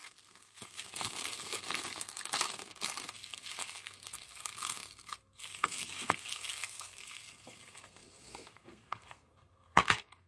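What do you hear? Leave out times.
Clear plastic shrink-wrap crinkling and tearing as it is peeled off a DVD case, in uneven bursts of crackle, with three sharp clicks along the way.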